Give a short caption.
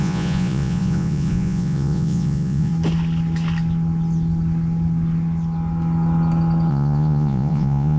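A steady low hum with a stack of even overtones, unchanging throughout.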